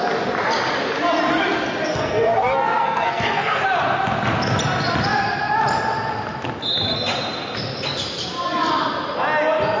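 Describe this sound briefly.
Indoor basketball game: voices calling out over a basketball bouncing on the hardwood court, echoing in the hall.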